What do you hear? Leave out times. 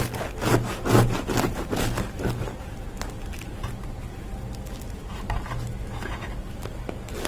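Kitchen knife sawing through the crust of a freshly baked loaf, the crust crackling and crunching in short strokes.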